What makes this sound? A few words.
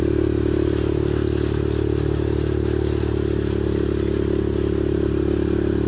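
engine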